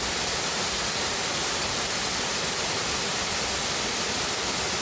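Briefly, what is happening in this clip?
Steady rushing of Iwaryuji Falls, a four-tier waterfall with a 40 m drop.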